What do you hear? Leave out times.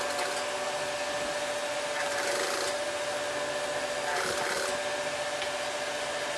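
Industrial sewing machine topstitching denim: its motor hums steadily, with three short bursts of rasping noise from stitching and handling the heavy fabric.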